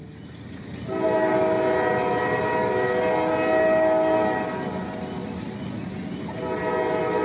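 Train horn sounding a long chord of several tones over a noisy train rumble. It fades a little midway and swells again near the end.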